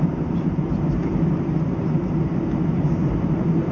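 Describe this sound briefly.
Steady cabin noise of an Airbus A319 taxiing, heard from inside the cabin: the engines running at idle with a low, even hum and a faint steady tone above it.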